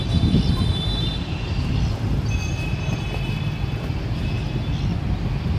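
Steady low outdoor rumble, with faint thin high tones that come and go twice.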